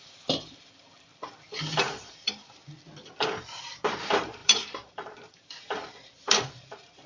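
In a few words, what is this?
cooking pan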